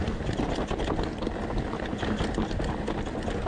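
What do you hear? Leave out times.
YT Decoy mountain bike descending a rocky dirt trail at speed: steady tyre and wind noise on the microphone, shot through with constant clatter and knocks from rocks, chain and suspension.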